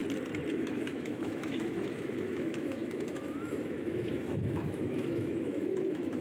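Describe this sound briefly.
A flock of domestic pigeons cooing steadily in a low, overlapping murmur, with occasional short wing flaps.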